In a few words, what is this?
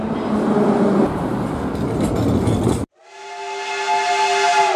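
steam whistle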